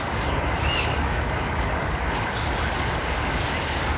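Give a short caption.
A few faint, short bird calls from a flock flying over the trees.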